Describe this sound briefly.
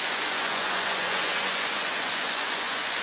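A steady, loud rushing hiss with no clear rhythm or pitch.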